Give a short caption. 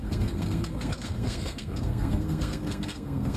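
Rally car's engine heard from inside the cabin, revving up and dropping back again and again with brief dips in loudness, over a constant rattle of gravel under the car.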